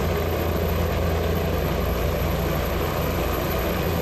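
Helicopter flying low overhead, its rotor and turbine running in a steady, loud rumble with a thin high-pitched whine above it.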